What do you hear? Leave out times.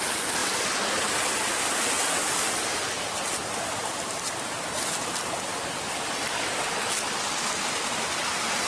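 A mountain creek cascading over boulders.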